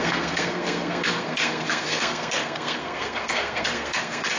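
Dogs' claws clicking and scrabbling on a tile floor in short, irregular taps, several a second, over a faint steady hum.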